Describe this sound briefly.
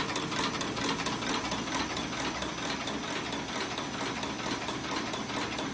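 JL-Z200 automatic non-woven folding and cutting machine running, its folding and cutting mechanism clattering in a fast, even rhythm as it folds the web into stacked sheets.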